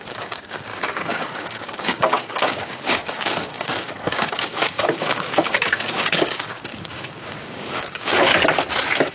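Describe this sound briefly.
Clusters of young oyster shells crackling and clattering as they are stripped by hand from spat-collector sticks and dropped into a plastic crate.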